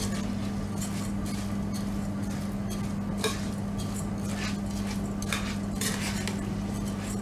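Soaked rice, cooked rice and grated coconut being stirred together in a bowl, with a few scattered scrapes and clinks of the utensil against the bowl over a steady low hum.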